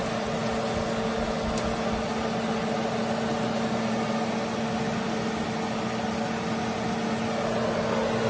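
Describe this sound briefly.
A kitchen appliance's motor running with a steady electric hum.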